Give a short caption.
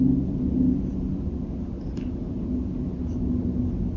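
A red pen writing on a paper worksheet: faint strokes of the tip on paper over a low, steady room hum.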